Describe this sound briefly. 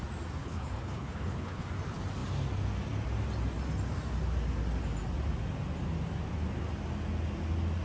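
Road traffic running steadily: a constant low rumble of car and bus engines with tyre noise, and no single event standing out.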